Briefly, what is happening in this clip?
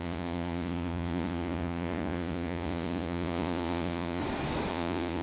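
Storm wind and heavy seas rushing steadily around a tanker in a gale, with a low rumble underneath and a faint whistle now and then.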